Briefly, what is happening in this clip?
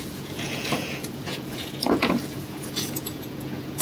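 Metal clicking and rattling of lock-picking tools working in a brass euro-profile cylinder lock.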